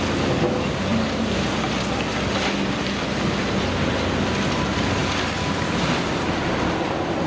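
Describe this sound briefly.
Caterpillar 330D long-reach demolition excavator's diesel engine running steadily under hydraulic load as its crusher breaks up concrete slabs, with chunks of rubble knocking and clattering down.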